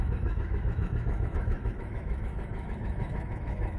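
An engine running at a steady idle, its low firing pulses continuous.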